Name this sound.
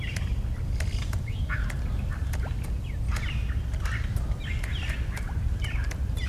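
bird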